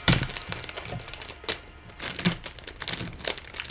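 Plastic packaging around a 5x5 speed cube being torn open and pulled off: a loud sharp crack about a third of a second in, then scattered clicks and crackling.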